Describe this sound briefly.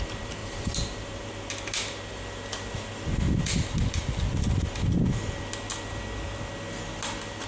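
Small screwdriver turning out the screws of a laptop's plastic RAM compartment cover: scattered light ticks and clicks.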